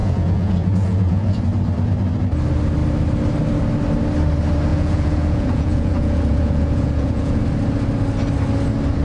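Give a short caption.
Steady drone of a moving bus's engine and road noise, heard from inside the cabin; its tone shifts abruptly a few times.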